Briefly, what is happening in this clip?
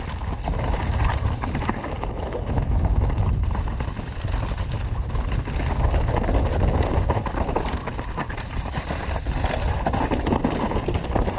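Mountain bike descending a rough trail: continuous rumble of the tyres with a steady run of rattles and knocks as the bike goes over rocks and roots, and wind on the microphone.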